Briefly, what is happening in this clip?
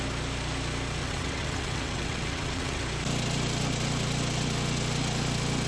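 The 14 hp gas engine of a Woodland Mills HM126 portable bandsaw mill runs steadily under load as the band blade cuts through a cedar log. The sound shifts abruptly a few times.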